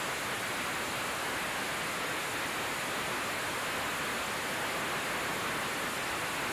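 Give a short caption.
F/A-18 Super Hornet jet engines running at close range on a carrier flight deck.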